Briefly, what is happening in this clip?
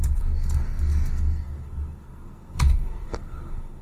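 Typing on a computer keyboard.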